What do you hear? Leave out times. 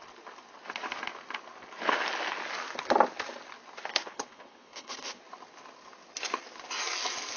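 Beaten eggs sizzling in a nonstick frying pan, with a metal spoon scraping and pushing them around in three louder spells of stirring.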